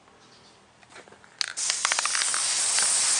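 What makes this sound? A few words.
spray can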